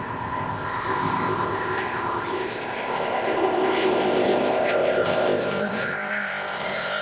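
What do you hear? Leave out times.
Racing saloons' engines at full throttle as a pack of cars runs past.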